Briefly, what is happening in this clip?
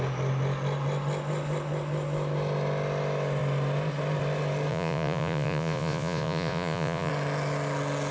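Ursus 1201 farm tractor's diesel engine under full load pulling a weight-transfer sled.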